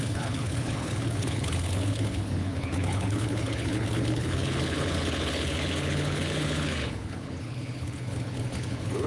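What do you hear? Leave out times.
Supercharged engine of a mini-modified pulling tractor running at high revs under load while dragging the sled, its pitch wavering.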